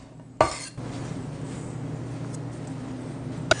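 Garlic clove crushed under the flat of a chef's knife struck with the heel of the hand on a wooden cutting board: one sharp knock about half a second in. A faint low hum follows, with a small click just before the end.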